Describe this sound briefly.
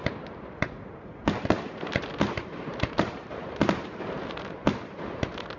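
Aerial fireworks shells bursting with sharp bangs, each trailing off in a fading rush.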